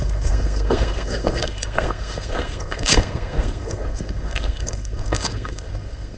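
Footsteps on a grassy dirt path, soft irregular steps and rustles over a steady low rumble, with one sharp crack a little before halfway that is the loudest sound and a smaller one about two seconds later.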